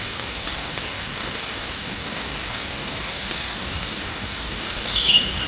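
Steady rain falling in woodland: an even hiss with individual drops ticking through it. Two brief high bird chirps come through the rain, the second about five seconds in and falling in pitch.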